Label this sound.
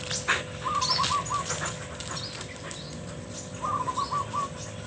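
animal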